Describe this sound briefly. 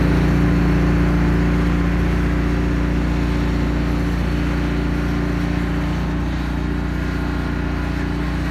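Cub Cadet 3X 30 HD snow blower engine running steadily under load while clearing and throwing snow.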